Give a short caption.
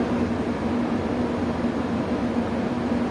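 JR Kyushu 883 series electric train standing at the platform with its onboard equipment running: a steady hum with one held tone.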